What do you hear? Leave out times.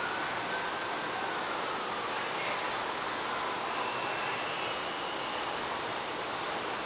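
Evening insect chorus: an evenly pulsed high chirping over a steady high buzz.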